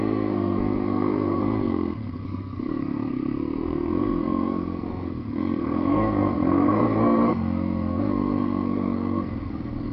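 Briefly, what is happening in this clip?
Dirt bike engine under way, its revs rising and falling over and over with the throttle.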